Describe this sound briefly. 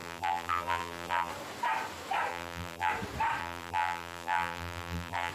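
Steady rain falling.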